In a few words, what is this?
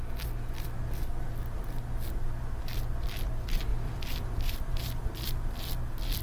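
safety razor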